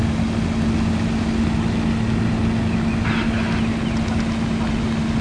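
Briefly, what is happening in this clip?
A steady low hum and rumble, like a motor running.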